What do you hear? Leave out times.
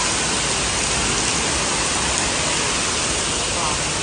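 Heavy rain pouring steadily onto wet pavement, an even hiss of splashing drops.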